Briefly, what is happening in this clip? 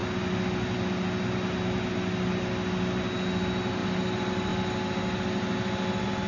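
Miele Novo Duo front-loading washing machine in its final spin, the drum and motor running at a steady speed with an even hum and whine.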